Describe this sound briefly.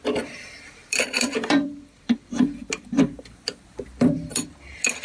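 Irregular metal clicks, clinks and knocks from a spanner on a lathe chuck jaw as the chuck is turned by hand to run a die down silver steel, backing the die off from time to time. Some knocks ring briefly.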